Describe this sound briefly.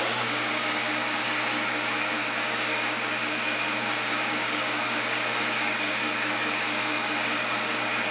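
Metal lathe switched on and running at steady speed: an even motor hum with a steady whine from the drive.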